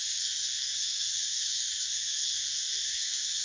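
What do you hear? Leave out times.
Steady high-pitched drone of an insect chorus in woodland, unchanging throughout.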